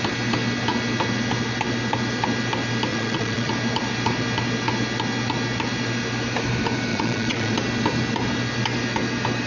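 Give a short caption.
Light, quick, evenly spaced hammer taps on the metal end cap of an electric water-pump motor, driving it home over newly installed bearings. Under them runs a steady hiss and low hum.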